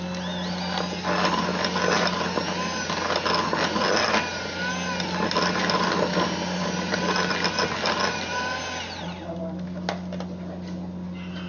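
Electric hand mixer running, its beaters churning thick ube cream cheese batter in a glass bowl. The mixer is switched off about three quarters of the way through and its sound falls away.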